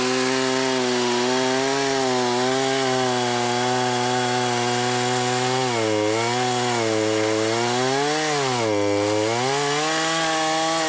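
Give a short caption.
Craftsman two-stroke gas chainsaw at full throttle cutting through a large log, its engine pitch sagging as the chain bites into the wood and recovering, again and again. The saw is being run on straight gas with no oil in the fuel and no air filter.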